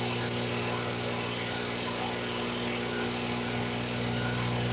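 Steady low electrical hum with a faint even hiss, a mains hum on the recording.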